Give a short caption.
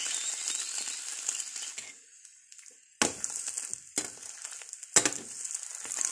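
An egg frying in butter in a small non-stick pan, sizzling steadily, with a slotted spatula scraping and tapping against the pan now and then.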